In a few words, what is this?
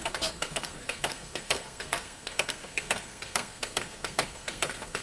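cat claws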